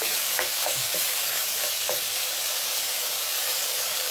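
Marinated beef cubes sizzling steadily as they sear in a wok over high heat. In the first couple of seconds a wooden spatula stirring them gives a few sharp taps and scrapes against the pan.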